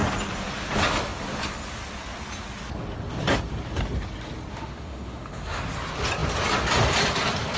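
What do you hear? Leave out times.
Road traffic on a wet street: trucks and cars driving through a deep pothole, their wheels hitting it with several sharp bangs over engine rumble and tyre noise. The hard hits are the kind of impact that knocks a vehicle's wheel alignment out.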